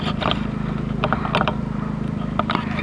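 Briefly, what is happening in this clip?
Scraping and clicking handling noise of a small camera's microphone rubbing against something close over it, with a steady low electrical hum underneath. The clicks are scattered and irregular.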